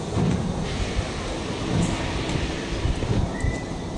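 Exhaust beats of GWR Castle Class no. 4079 Pendennis Castle, a four-cylinder steam locomotive: slow, heavy chuffs about a second and a half apart as it works away from a standstill.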